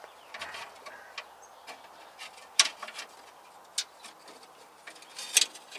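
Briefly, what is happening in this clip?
Scattered, irregular sharp clicks and taps as a new brake line is pulled through and worked into place, the metal tubing and the locking pliers clamped on it knocking against parts.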